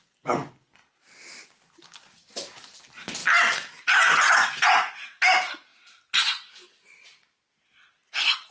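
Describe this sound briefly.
French bulldog barking in short, loud bursts.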